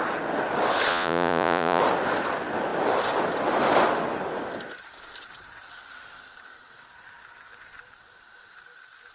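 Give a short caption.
Wind rushing over the camera microphone and a mountain bike's tyres rolling fast over a dirt trail, with occasional sharp clatters from bumps.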